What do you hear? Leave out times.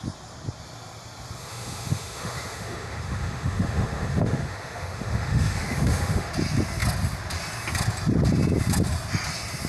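The C62 2 steam locomotive passes close at low speed, its sound growing as it comes near.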